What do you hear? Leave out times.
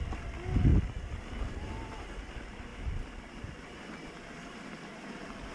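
Wind buffeting the microphone of a rider on an electric mountain bike, a steady rushing rumble with a faint steady whine underneath.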